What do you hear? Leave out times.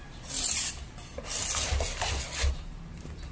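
Wire balloon whisk beating thick banana pancake batter in a stainless steel bowl.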